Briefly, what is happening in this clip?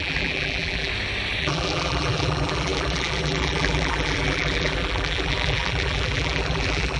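Farm tractor diesel engines running steadily as they pull.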